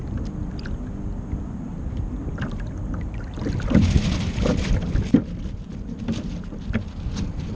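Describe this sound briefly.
Water slapping and rushing against the hull of a Kyosho Seawind RC sailboat, heard close up from its deck, with many short knocks from small waves.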